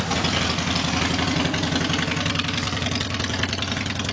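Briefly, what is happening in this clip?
Harley-Davidson Twin Cam 96 V-twin of a 2007 Softail Deluxe idling steadily through its aftermarket Vance & Hines exhaust.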